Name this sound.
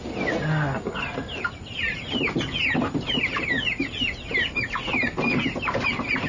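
chicken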